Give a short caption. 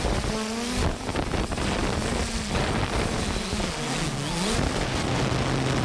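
3DR Solo quadcopter's motors and propellers buzzing, their pitch dipping and rising again several times as the drone manoeuvres, with wind rushing over the microphone.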